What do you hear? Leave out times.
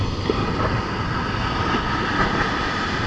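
Wind buffeting the microphone in irregular low gusts over the steady wash of surf breaking on a sandy beach.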